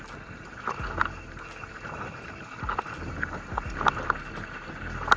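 Mountain bike rattling down a rough dirt trail: irregular sharp clicks and knocks from the bike jolting over bumps, over a steady rumble of wind on the microphone, with a quick cluster of knocks near the end.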